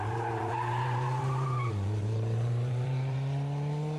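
Renault 8's engine running hard through a slalom bend, with tyres squealing over the first two seconds. The engine note dips briefly about two seconds in, then rises steadily as the car accelerates away.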